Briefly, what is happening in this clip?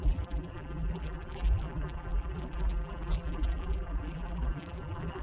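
Heavy rain falling on a moving car, heard from inside the cabin, over a steady low rumble of road and engine noise.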